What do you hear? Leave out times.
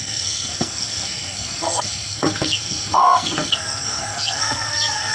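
A hen clucking beside a feeding dog.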